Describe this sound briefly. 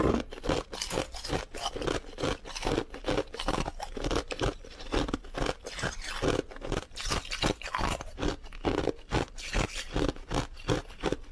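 Thin sheets of ice being bitten and chewed close to a clip-on microphone: a dense, continuous run of sharp crunches and cracks.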